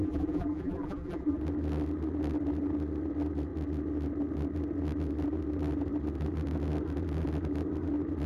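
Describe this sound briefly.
Steady rush of wind and road noise from riding a bicycle along an expressway, heard on a bike-mounted camera's microphone, with a constant low hum underneath.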